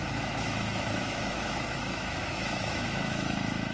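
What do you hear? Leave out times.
Airbus H135 trauma helicopter running on the ground with its rotor turning.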